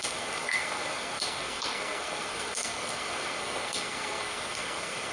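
Small chocolate candies dropped one by one into a cut-glass dish: a string of light, irregular clicks, one with a brief high glassy ring.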